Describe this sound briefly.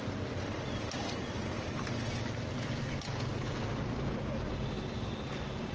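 Soda fountain pouring fizzy blueberry soda into a paper cup, over a steady low motor rumble, with a few sharp clicks.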